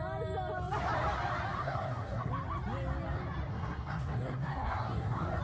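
Singing on held notes, then giggling and laughter from about half a second in, over the low steady rumble of a car interior.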